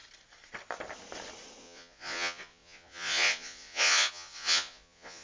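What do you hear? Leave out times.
An M390 steel blade of a Tuyaknife Envy 2 folding knife slicing through a hand-held sheet of paper.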